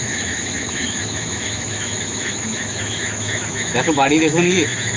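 Crickets chirping in a steady, high-pitched night chorus.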